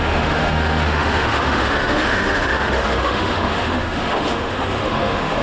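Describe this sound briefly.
Passenger minibus driving past on a dirt road, its engine running low and steady under a hiss of road noise.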